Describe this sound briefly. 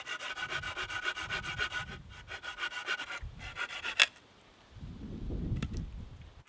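A blade scraping along a wooden pole in two runs of quick, even strokes.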